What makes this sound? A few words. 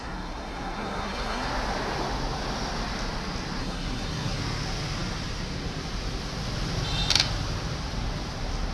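background noise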